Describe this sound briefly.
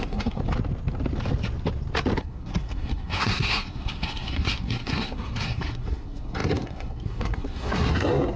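Items being rummaged through in a dumpster: cardboard boxes and loose objects shifted and knocked about, giving irregular knocks, clatters and cardboard rustling, over a steady low hum.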